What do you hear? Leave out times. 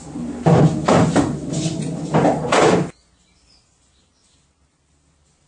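Pool balls being struck with a cue and knocking against each other on a pool table: runs of sharp clacks and knocks.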